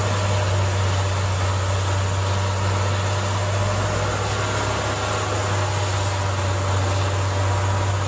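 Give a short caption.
Peterson 6700B horizontal grinder running under load: a steady heavy diesel drone with a constant high whine over continuous grinding noise.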